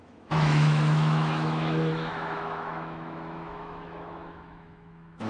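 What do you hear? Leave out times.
BMW M4 Competition's 3.0-litre twin-turbo straight-six exhaust in two edited sound clips.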